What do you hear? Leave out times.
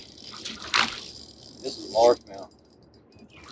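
Fishing from an aluminium jon boat.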